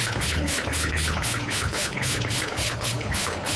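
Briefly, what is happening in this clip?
Fine-mist pump spray bottle of face mist being pumped over and over in quick succession.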